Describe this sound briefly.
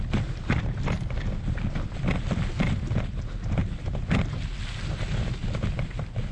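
Wind buffeting the microphone of a camera on a gravel bike, over the rumble and crunch of the tyres on a dirt track, with frequent small knocks and rattles as the bike rides over rough ground.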